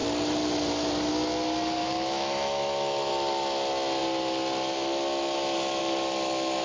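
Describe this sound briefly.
Pro Stock 4x4 pulling truck's engine at full throttle pulling the sled.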